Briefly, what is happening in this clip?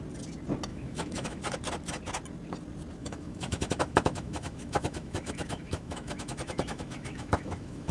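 Kitchen knife chopping on a bamboo cutting board: many quick, irregular taps of the blade on the wood.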